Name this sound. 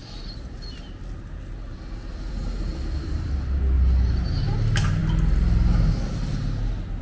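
razor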